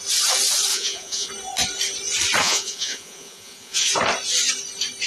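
Pages of a paperback book being turned by hand: a few faint, short paper rustles.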